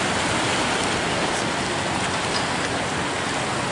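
Ocean surf washing over black lava rocks along the shore, a steady rush of water noise.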